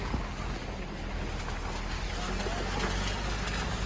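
A vehicle driving: a steady low rumble of engine and road noise, with wind blowing on the microphone.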